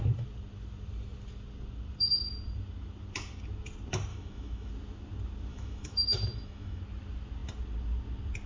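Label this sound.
phone repair tools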